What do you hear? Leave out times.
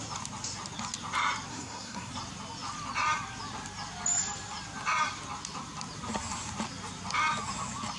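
Poultry calling.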